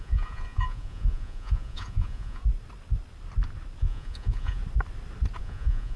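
Regular dull low thumps, about two a second, with a few light clicks, from the movement and handling of a body-worn action camera.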